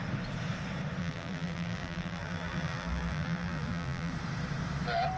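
Steady low hum of a vehicle engine running. A steady high tone starts near the end.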